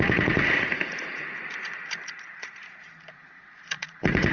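M240 7.62 mm belt-fed machine gun firing short bursts at about a dozen rounds a second: one burst cuts off about half a second in and its echo fades, then a second burst starts near the end.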